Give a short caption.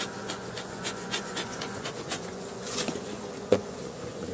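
Honeybees humming steadily around an opened hive, with a few knocks and many small clicks from the wooden hive lid coming off and the frames being handled.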